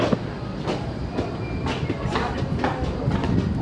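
Footsteps of several people walking down concrete stairs, irregular knocks about every half second, over chattering voices, with a short voiced call near the end.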